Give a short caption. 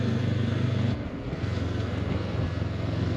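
Honda CB500X's parallel-twin engine running steadily while riding.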